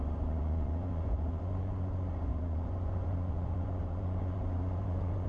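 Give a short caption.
Robinson R44 helicopter's six-cylinder Lycoming piston engine and rotor running steadily on the ground, heard from inside the cabin as a loud, even drone.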